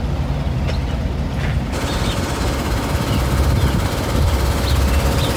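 Farmyard ambience: small birds chirping now and then over a steady low rumble and a faint steady hum. The background changes abruptly about two seconds in, from a quieter rumble with a few light clicks to the louder outdoor sound with the chirps.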